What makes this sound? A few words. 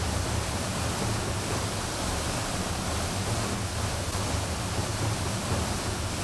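wind and water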